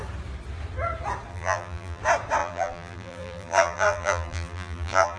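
A white cockatoo giving short, dog-like barking calls in quick groups of two or three, several times over.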